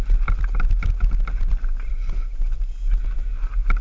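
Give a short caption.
Wind rumbling on the camera microphone of a mountain bike descending a rocky trail, with the bike rattling and clattering over stones and a faint high whir under it.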